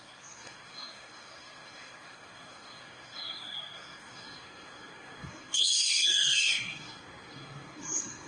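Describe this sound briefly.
Yellow-headed caracara calling.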